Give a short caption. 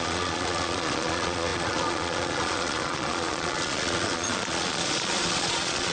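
Tomatoes, onions and garlic sizzling in oil in an aluminium pot, with a metal ladle now and then clicking and scraping against the pot. A steady mechanical hum runs underneath.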